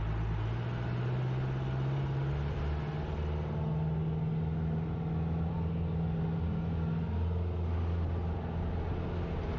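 Old jeep's engine running under load, heard from inside the open cab as it drives a rough hill track. A steady low drone whose pitch shifts a few times as the revs change.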